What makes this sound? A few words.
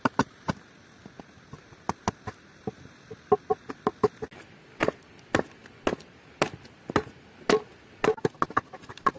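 wood carving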